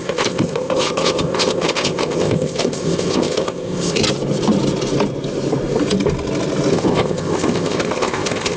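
Small electric motor of a handheld cleaning tool running steadily while the tool works over the plastic floor of a truck's step well, with frequent sharp clicks, scraping and rattling.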